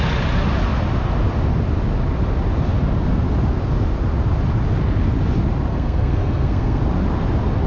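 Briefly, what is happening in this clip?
Steady wind and road rumble from a camera mounted on a moving vehicle.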